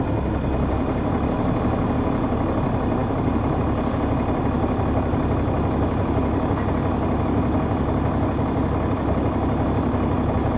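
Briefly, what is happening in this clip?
Caterpillar C9 ACERT diesel engine of a 2004 Neoplan AN459 articulated bus, heard from on board, running steadily.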